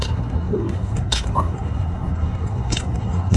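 Footsteps crunching on a gritty paved path: sharp crisp scuffs at a walking pace, some steps louder than others, over a steady low rumble.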